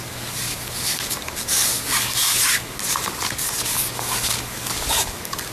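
Hands rubbing and smoothing canvas fabric over cardboard: soft rustling and rubbing, strongest around two to three seconds in, with a few light clicks and taps.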